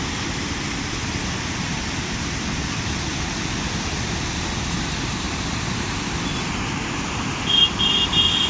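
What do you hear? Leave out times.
Steady rushing roar of water released through the dam's gates, pouring down the stepped spillway and over the rocks below.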